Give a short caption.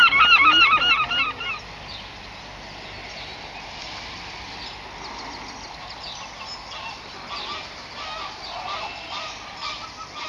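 Gulls calling.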